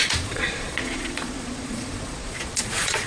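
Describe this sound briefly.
Paper-craft materials being handled on a work surface: about six light clicks and taps, scattered and irregular.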